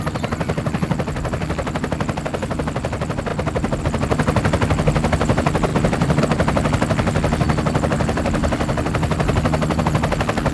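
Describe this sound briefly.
Bell 206 JetRanger helicopter lifting off and flying low.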